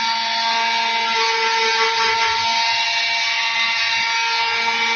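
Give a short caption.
Small handheld rotary tool with a wire-brush bit running at a steady high-pitched whine. The tone swells in short spells as the brush is pressed against a pinball coil's wire terminal lug.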